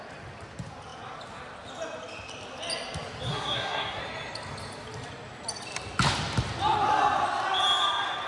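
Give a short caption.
Indoor volleyball play in a large, echoing gym.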